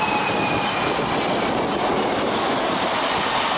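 Steady city street traffic noise at a busy intersection, with a slowly falling whine that fades out about half a second in.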